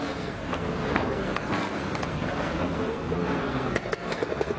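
Car engine running as the car rolls by, with a quick run of evenly spaced pulses near the end.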